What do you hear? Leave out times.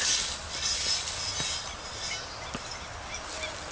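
Chicken-wire mesh being spread over a brick fire pit, rattling and scraping.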